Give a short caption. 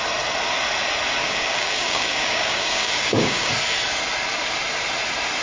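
Handheld gas torch burning steadily with a broad hiss, heating a small steel chisel blade held in grips.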